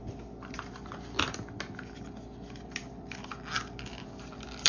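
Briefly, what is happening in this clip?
Hands handling small plastic Mini Brands toy pieces: scattered light clicks and scrapes as a miniature box is set on a wooden shelf and a gold plastic capsule wedge is picked up and worked open.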